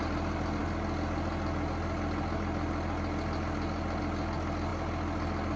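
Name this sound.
tractor engine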